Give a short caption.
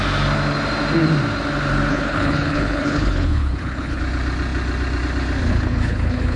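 Diesel engine of a long-reach Sumitomo excavator on a pontoon barge running steadily.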